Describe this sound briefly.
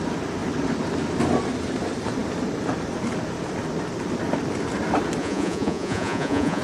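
Toei 10-000 series electric train cars rolling slowly past, a steady rumble of wheels on rail broken by occasional sharp knocks as the wheels cross the track.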